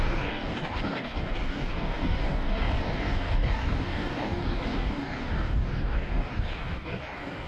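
A 12-volt Fisher-Price Power Wheels Harley-Davidson ride-on toy motorcycle driving across asphalt: a steady, noisy rumble of its electric drive and plastic wheels on the pavement, with wind buffeting the microphone.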